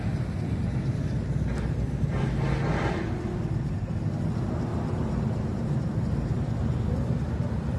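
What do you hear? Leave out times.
Steady low rumble of a motor vehicle engine running close by.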